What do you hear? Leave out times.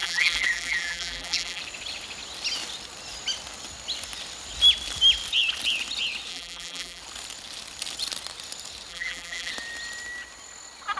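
Birds chirping and whistling in the bush: scattered short high chirps and a few falling notes over a faint hiss.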